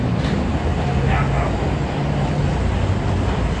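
Steady low rumble of distant engines, with some wind on the microphone.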